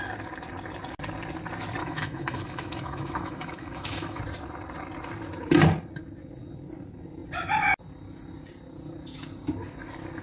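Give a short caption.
Pangasius catfish heads simmering in spice paste in a nonstick wok: small bubbling ticks over a steady low hum.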